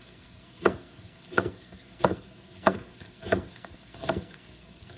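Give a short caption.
Chef's knife chopping a red onion on a cutting board.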